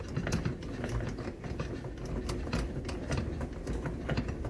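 Irregular light clicks and taps, several a second, from handling a rubber-jacketed cable and clamping it in a small bench vise.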